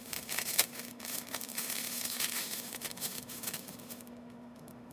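Thin plastic cellophane sleeve crinkling and crackling as it is peeled off a clear acrylic stamp sheet, dying down about four seconds in. A faint steady hum lies underneath.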